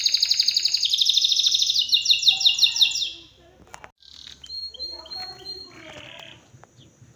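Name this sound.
chirping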